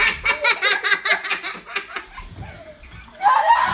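People laughing: a quick run of 'ha-ha-ha' laughter through the first two seconds, then a louder, higher-pitched burst of laughter near the end.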